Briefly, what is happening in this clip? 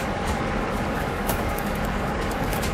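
Steady low room hum with scattered faint, crisp clicks and crunches, as a guinea pig nibbles at a woven grass chew mat.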